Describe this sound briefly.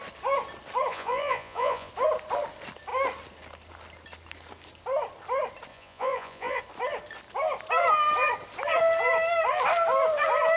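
A pack of beagles baying on a rabbit's track: quick repeated chop barks overlapped by long drawn-out bawls from more than one hound.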